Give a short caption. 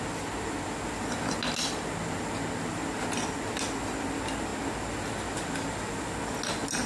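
Hard plastic pieces of a LeFun/Z-Cube keychain Luban lock heart puzzle clicking and clacking as they are pulled apart and set down on a wooden table.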